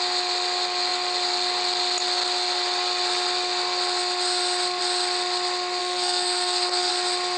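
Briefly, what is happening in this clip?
Sherline milling machine spindle running with a steady whine, with a drill bit cutting into a pre-hardened 4140 steel block.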